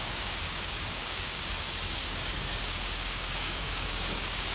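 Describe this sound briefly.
Large waterfall plunging down a rock face into the sea: a loud, steady, unbroken rush of water.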